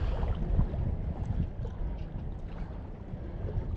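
Wind buffeting the microphone, a low rumble that gradually eases off, with a few faint ticks.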